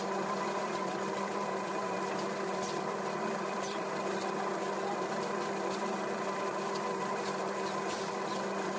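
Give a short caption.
YD-PL200C non-stop toilet roll and kitchen towel rewinder line running.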